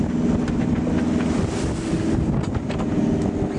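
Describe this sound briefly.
Strong wind buffeting the microphone over waves and spray rushing past a sailing yacht's hull in rough water.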